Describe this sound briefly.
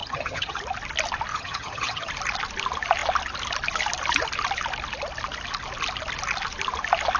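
Shallow river water flowing and bubbling over rocks, heard right at the water's surface as a steady run of small splashes and gurgles.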